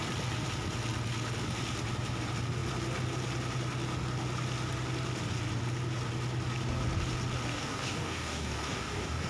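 Boat engine running with a steady low hum over a rushing of wind and water; the hum drops in pitch about seven and a half seconds in, as the engine slows.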